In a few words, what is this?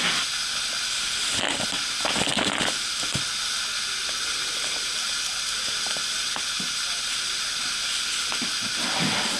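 plastic bag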